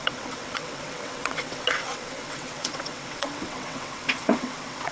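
Scattered light clicks and ticks at irregular intervals over a faint steady hiss, the sharpest about three and a half seconds in.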